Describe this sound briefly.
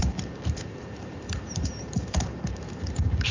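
Computer keyboard typing: irregular keystrokes, some in quick clusters, others with pauses in between.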